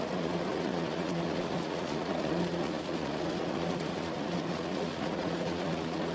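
Steady rain: an even hiss with a faint patter of drops, unchanging throughout.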